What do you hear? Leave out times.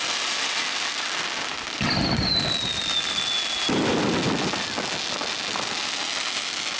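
Fireworks going off: a continuous crackling hiss from the rising tails and bursts.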